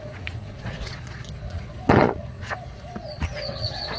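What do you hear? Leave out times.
Cucumber vines and leaves rustling as they are handled and pushed aside during harvesting.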